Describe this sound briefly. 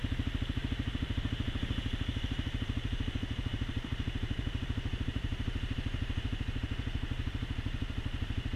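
ATV engine running close under the rider, a continuous rapid chugging rumble.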